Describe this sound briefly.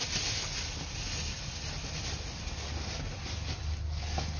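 A cat chewing salami: a dense run of small, crackly mouth clicks and smacks over a steady low hum.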